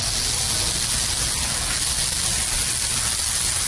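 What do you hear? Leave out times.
High-voltage fractal (Lichtenberg) burning on a wooden broom handle: a steady sizzling hiss and crackle with a low hum underneath as the charge burns branching channels into the wood.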